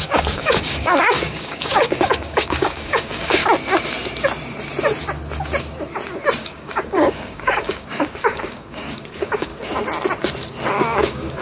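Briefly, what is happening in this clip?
Four-day-old puppies suckling at their mother's teats.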